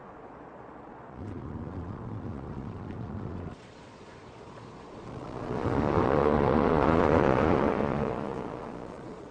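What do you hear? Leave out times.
Steady open-air ambience.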